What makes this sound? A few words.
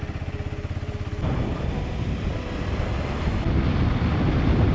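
motorcycle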